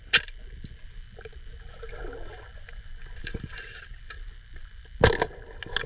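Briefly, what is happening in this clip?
Water sloshing and splashing close to the microphone, over a steady low rumble.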